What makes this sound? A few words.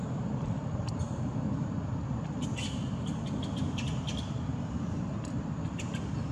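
ambient noise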